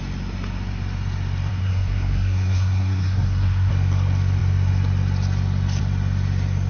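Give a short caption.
A motor running steadily with a low hum.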